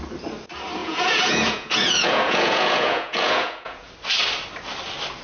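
Items being slid and shuffled about on a wooden cabinet shelf. A scraping rustle lasts about three seconds, with a brief wavering squeak in the middle, and a short scrape follows near the end.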